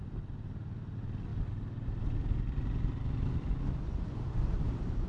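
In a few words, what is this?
vehicle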